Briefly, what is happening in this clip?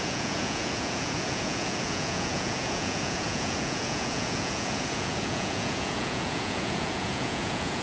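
Kegon Falls and the rocky cascades below it: water falling and rushing in a loud, steady, unbroken roar.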